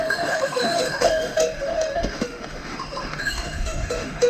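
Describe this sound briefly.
Many livestock bells clanking and ringing at once, as a grazing flock moves, with several tones overlapping and jangling irregularly.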